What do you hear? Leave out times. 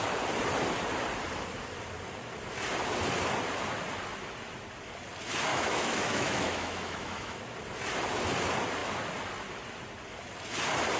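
Ocean surf.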